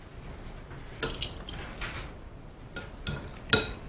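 Cutlery clinking against a dish several times in short sharp taps, the loudest clink near the end.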